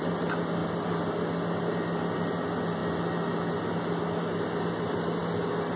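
A steady low electrical hum over an even background hiss, with no distinct sounds standing out.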